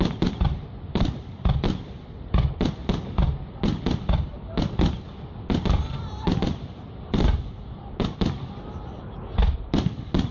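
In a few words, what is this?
fireworks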